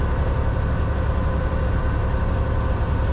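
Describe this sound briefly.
Semi truck's diesel engine and road noise heard from inside the cab while cruising: a steady low rumble with a constant hum above it, unchanging throughout.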